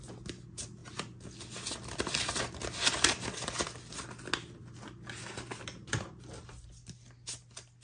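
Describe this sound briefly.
Paper banknotes rustling and crinkling as they are leafed through and sorted by hand, in short irregular bursts, over a faint steady low hum.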